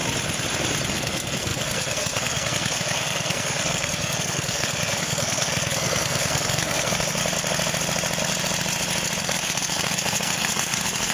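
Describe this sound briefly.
Small gas engine on a homemade motorized sled running steadily, driving a tire-chained front wheel that pulls the sled across snowy ice.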